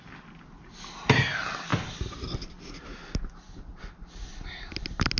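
Handling noises: a sudden rustle about one and a half seconds in, then scattered sharp clicks and knocks, several in quick succession near the end.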